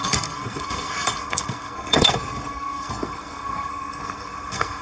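Scattered knocks and taps of stone and tools while a stone wall is being laid, with the loudest few knocks close together about two seconds in, over a faint steady hum.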